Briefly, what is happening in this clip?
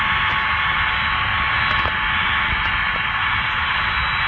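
John Deere 9420R tractor working in the field, heard as a steady hiss over a low, fluttering rumble, with a few faint constant whine tones. It holds at one level throughout.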